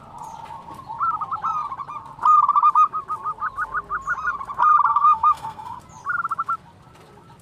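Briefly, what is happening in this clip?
Zebra dove (perkutut) cooing.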